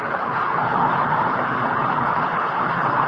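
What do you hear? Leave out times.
Steady rush of air streaming past a glider's canopy and fuselage in flight, with no engine.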